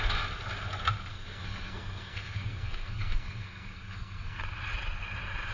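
Skis scraping and sliding over packed snow as a skier comes off a chairlift unload ramp, over a steady low rumble of wind on the microphone.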